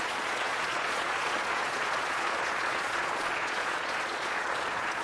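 Audience applauding steadily, a roomful of people clapping.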